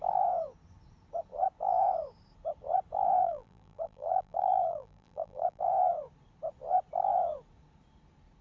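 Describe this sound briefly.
Spotted dove (tekukur) cooing over and over in quick phrases of short, rounded coos.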